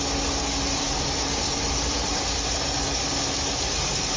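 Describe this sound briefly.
Steady mechanical hum and hiss with a low held tone, like equipment running in an enclosed concrete room.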